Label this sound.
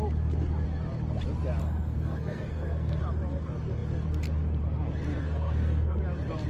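fishing reel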